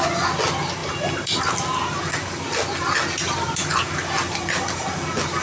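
Close-up mouth sounds of eating boiled shrimp by hand: a string of short, irregular wet clicks and smacks from chewing and the lips, the sharpest about one and a half seconds in.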